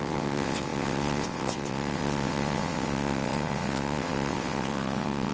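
Champion 2800-watt inverter generator running steadily with no load, heard up close. A few light clicks come about a half to one and a half seconds in.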